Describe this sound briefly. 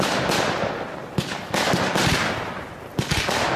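Fireworks display heard close to the firing site: rockets and shells launching and bursting in a rapid, unbroken series of bangs and crackles, several often overlapping.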